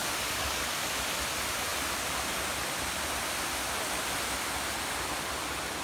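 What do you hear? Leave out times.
Water of a waterfall falling, a steady, unbroken rush.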